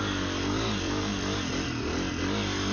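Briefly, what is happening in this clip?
ATV engine running.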